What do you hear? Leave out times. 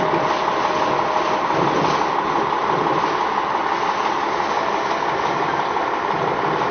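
Storm wind and rain beating on a parked semi-truck's cab, heard from inside as a steady rushing noise.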